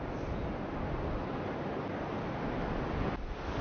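Steady rush of wind and surf, with wind rumbling on the microphone.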